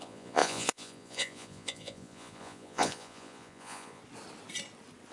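Meat handled onto a wire barbecue grill over wood embers: a scattering of short, sharp slaps and light metal clinks from the chops going down on the grate and the metal platter, the loudest pair about half a second in.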